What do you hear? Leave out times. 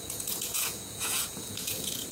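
Scissors snipping through folded paper: several short, faint cuts at uneven intervals.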